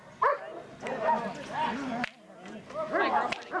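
A Dobermann barking at a protection helper in a hold-and-bark exercise, with one sharp bark about half a second in. People talk over it for the rest of the time.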